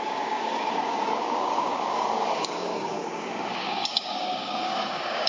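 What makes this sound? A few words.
ambient noise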